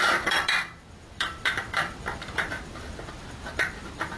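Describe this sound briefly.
Irregular metal clinks, taps and scrapes as the perforated die plate and its ring are handled and fitted onto the barrel of a horizontal pellet mill.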